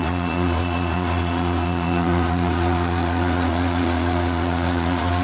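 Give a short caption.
Sport motorcycles' single-cylinder engines held at high revs during a burnout, spinning the rear tyre on dirt. The note is loud and holds an almost constant pitch with a slight waver.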